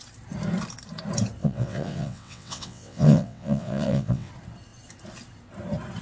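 Hands kneading soft donut dough in a ceramic bowl: faint, irregular squishing and pressing, with a few clicks.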